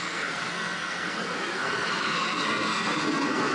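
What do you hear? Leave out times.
A motor vehicle passing nearby.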